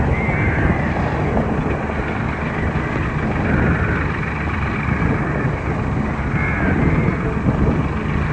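Ford 3000 tractor's three-cylinder engine running steadily as the tractor drives along at an even pace.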